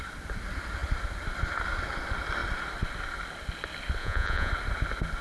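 Skiing downhill: wind rushing over the microphone and skis running over hard snow, with irregular small knocks and clicks throughout.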